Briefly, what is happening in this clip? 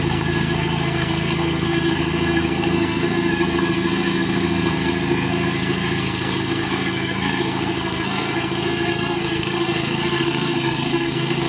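Engine of a small walk-behind power tiller (power weeder) running steadily under load while it churns through a flooded paddy field.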